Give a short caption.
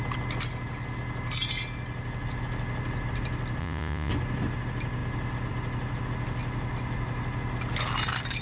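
Tow truck's engine idling steadily, with scattered metallic clinks and knocks.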